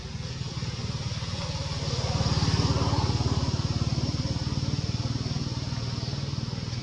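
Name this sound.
vehicle engine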